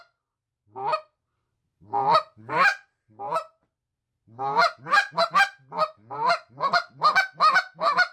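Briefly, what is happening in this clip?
Next Gen Mr. Big goose call blown in short, clean clucks and honks in a sporadic, uneven rhythm, each note cut off before the next starts, imitating Canada geese on the ground.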